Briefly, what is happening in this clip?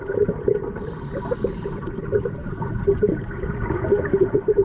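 Scuba diving heard underwater.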